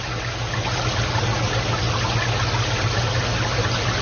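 Aquarium water running steadily, the filter outflow splashing and trickling into the tank, over a low steady hum.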